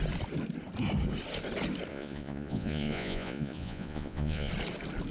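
Water sloshing against a small outrigger fishing boat's hull, with wind buffeting the microphone and a few short handling knocks.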